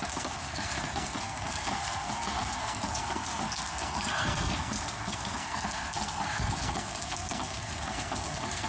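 Rain and hail falling in a storm: a steady hiss full of many small pattering ticks. There are a couple of brief low thumps, about four and a half and six and a half seconds in.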